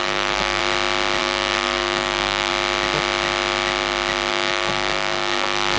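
Steady electrical mains hum with many overtones, unchanging throughout, with a few faint short scratches of a marker writing on a whiteboard.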